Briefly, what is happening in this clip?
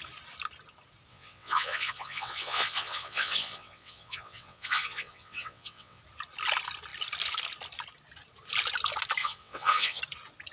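Hands squelching and splashing in shallow muddy water in irregular short bursts, as stranded fish are felt for and picked out of the mud.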